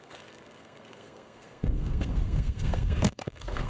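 Low hiss for about two seconds, then loud, low handling noise on the camera's microphone as the camera is picked up and moved, with a sharp knock and a brief dropout a little past three seconds in.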